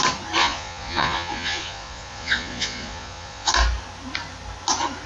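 Computer mouse clicks, sharp and scattered, about eight in all.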